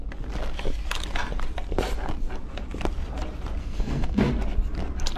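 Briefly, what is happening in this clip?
Close-miked biting and chewing of a blue egg-shaped sweet, with wet, crunchy crackles as it is bitten through and chewed.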